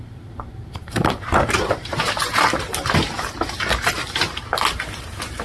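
Paper cross-stitch charts in clear plastic sleeves being handled and shuffled through, crackling and rustling in quick irregular bursts that start about a second in.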